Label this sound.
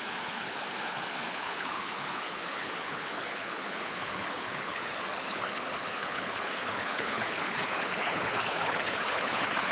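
stream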